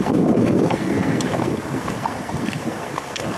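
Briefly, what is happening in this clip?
A horse's hooves clip-clopping on paved ground as it is led in hand, walking and jogging away and back.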